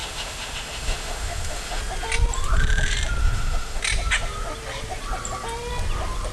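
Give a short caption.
Monk parakeets squawking and chattering.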